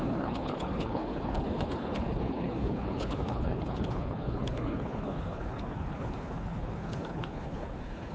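Wind rushing over the microphone of a moving e-bike, mixed with the sound of city street traffic, with a few light clicks. The rush eases a little near the end as the bike slows.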